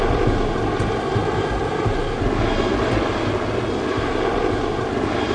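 Sikorsky CH-53K King Stallion heavy-lift helicopter in flight, its rotors and turbine engines running steadily.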